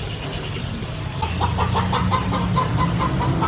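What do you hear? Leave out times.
Chickens clucking on and off.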